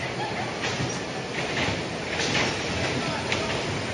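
Electric bumper cars running around a concrete rink, a steady low rumble of their motors and wheels.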